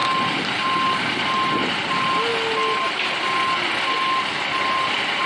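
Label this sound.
reversing beeper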